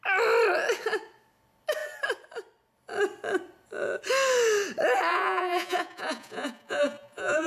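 A woman crying: sobbing and wailing in short bursts with gasping breaths, the pitch of her voice sliding up and down.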